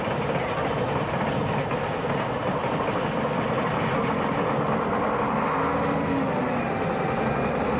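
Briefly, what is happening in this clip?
Leyland National buses' Leyland 510 turbocharged straight-six diesel engines idling together, the engine note rising and falling slightly at times.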